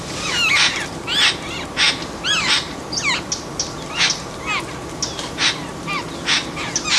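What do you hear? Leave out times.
Birds calling.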